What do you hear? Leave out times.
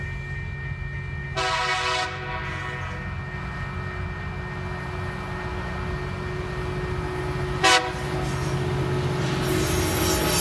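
A level crossing bell rings steadily while an approaching TasRail diesel freight train sounds its horn.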